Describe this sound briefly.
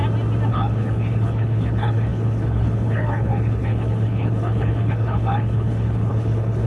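Cabin noise of a regional jet with tail-mounted engines in flight.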